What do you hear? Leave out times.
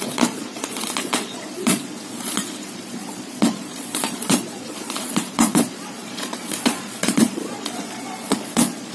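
Thin plastic bag crinkling and crackling as a cat paws and noses at it.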